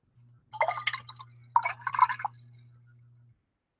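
Paintbrush swished in a jar of rinse water, in two short bursts, washing orange watercolor paint out of the bristles.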